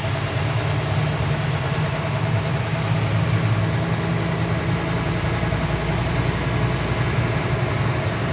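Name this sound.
truck engine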